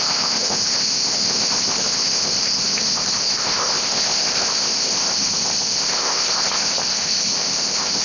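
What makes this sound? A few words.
cicadas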